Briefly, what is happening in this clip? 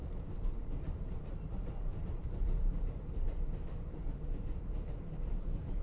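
R188 subway car of a 7 express train running, heard from inside the car.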